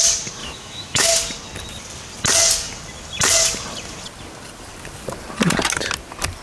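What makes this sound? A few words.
air rifle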